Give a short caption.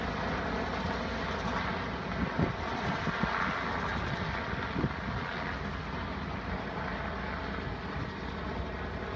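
Two vintage helicopters flying overhead together, a steady drone of rotors and turbine engines.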